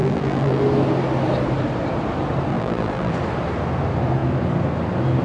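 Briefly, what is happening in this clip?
Car engine idling amid steady outdoor noise.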